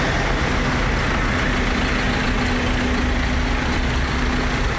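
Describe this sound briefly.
Diesel engines of large John Deere farm tractors running close by in a column, a loud, steady rumble.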